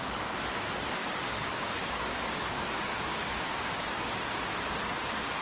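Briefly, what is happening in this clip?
Steady rush of water from a small high-mountain stream, an even noise that does not let up.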